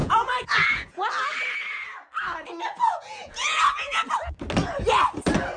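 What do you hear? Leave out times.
Teenage boys screaming and yelling loudly, with several sharp thumps among the shouts.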